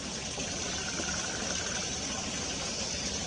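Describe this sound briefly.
Steady flowing and trickling of a shallow brook.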